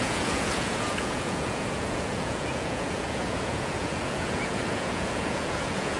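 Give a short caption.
Ocean surf on a beach: a continuous rush of waves breaking and washing in, swelling slightly a couple of times.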